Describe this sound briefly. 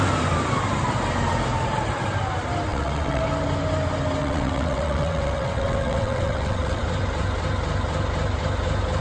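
Caterpillar D9L bulldozer's diesel engine running.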